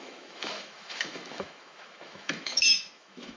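A few light knocks and rattles, then a sharp clink with a short ring about two and a half seconds in: hard, brittle debris such as glass or porcelain knocked together.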